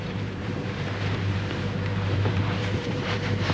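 Cloth rustling as a blanket is unfolded and spread over a seated man's lap, growing louder from about a second in, over a steady low hum.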